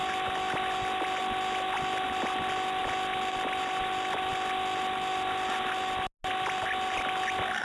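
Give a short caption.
Steady electrical hum and hiss from a nest-box camera's microphone, with faint scratching and rustling as the nesting bird shifts and works on the nest.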